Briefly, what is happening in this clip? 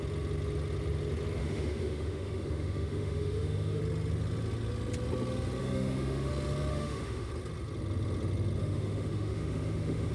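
Vehicle engine and road noise heard from inside the cabin while driving.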